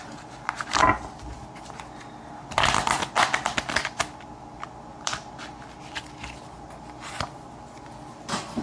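A tarot deck being shuffled by hand: short runs of rapid card-on-card flicking, the longest about two and a half seconds in and lasting about a second, between scattered light clicks and taps of cards.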